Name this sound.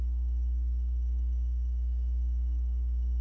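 hum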